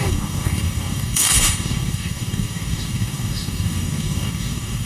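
A single sharp air-gun shot about a second in, short and cracking, over a steady low background.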